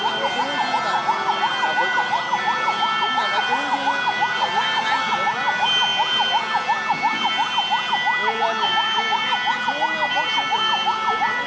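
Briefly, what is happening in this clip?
Emergency vehicle sirens sounding.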